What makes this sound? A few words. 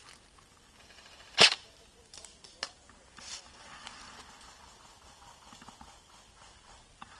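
airsoft gun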